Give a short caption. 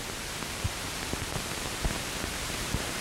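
Steady hiss of an old film soundtrack, with faint, irregular clicks and pops scattered through it.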